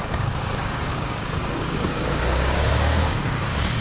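Motorcycle engine running while under way, with a steady rush of wind and road noise. The low engine note grows louder a little past halfway through, then eases off.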